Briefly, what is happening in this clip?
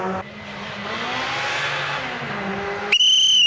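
Rally cars driving hard past spectators, their engines revving up and down through gear changes.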